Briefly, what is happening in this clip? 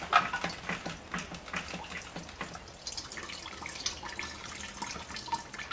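Old two-stroke fuel dripping and trickling from a pit bike's fuel system into a container.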